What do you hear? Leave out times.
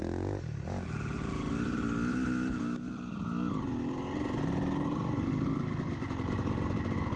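Honda CR250R two-stroke single-cylinder dirt bike engine being ridden hard, its pitch rising and falling constantly with throttle and gear changes, and a few short knocks from the bike over rough ground.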